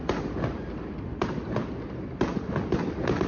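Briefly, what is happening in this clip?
A fireworks display going off: a rapid, irregular string of sharp bangs and crackles.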